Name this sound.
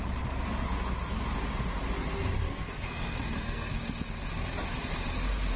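truck engine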